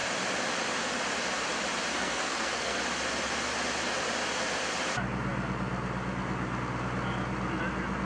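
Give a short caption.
Douglas DC-7's Wright R-3350 radial piston engines and propellers running steadily in flight, heard from inside the aircraft as a loud, constant drone with a low propeller hum.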